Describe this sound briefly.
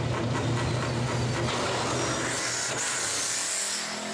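Turbocharged V8 Ford Mustangs drag racing: a steady engine drone.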